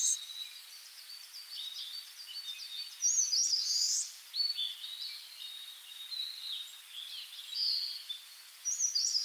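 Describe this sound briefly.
Birdsong.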